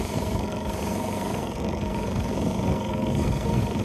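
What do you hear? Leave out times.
Electric pressure washer's pump motor running steadily with a constant hum, while its lance sprays water against a rendered wall.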